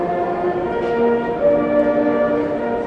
Jagd und Hund, Dortmund 2012
jagd, messe, jagdhörner, geocaching